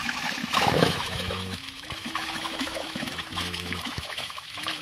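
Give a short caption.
Water splashing and trickling as live fish thrash in a drawn-in fishing net held at the water's edge.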